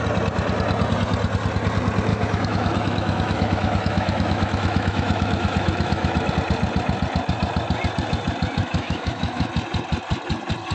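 Two-wheel power tiller's single-cylinder diesel engine running with a steady chugging beat. About two-thirds of the way in the beat slows and thins for a few seconds, then picks up again.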